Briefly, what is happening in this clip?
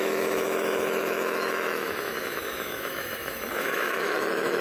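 Radio-controlled wheel loader's motors whining steadily.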